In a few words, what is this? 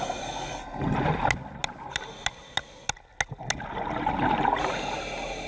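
snorkel breathing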